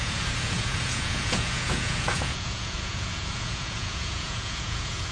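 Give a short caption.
Steady low engine rumble with a hiss over it.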